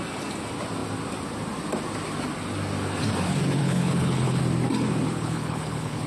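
Two sharp cleaver chops into a chicken on a wooden chopping block, about three seconds apart, the second one louder. A low engine hum swells in the middle and then fades.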